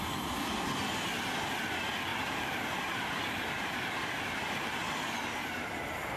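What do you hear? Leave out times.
Passing trains in several cut-together clips: Virgin Class 390 Pendolino electric trains running past, wheels rumbling and clattering over the rails.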